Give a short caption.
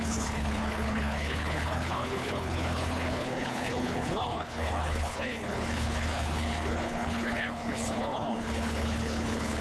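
Paramotor engine and propeller running at a steady drone.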